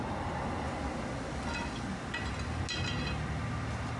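A few sharp metallic clinks with a short ring, from tools working on the exhaust under the car, over a steady low hum. The clinks come close together from about one and a half seconds in.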